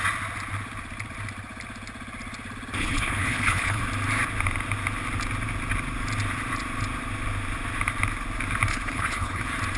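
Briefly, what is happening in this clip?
Motorcycle engine running steadily at low speed as the bike rolls along.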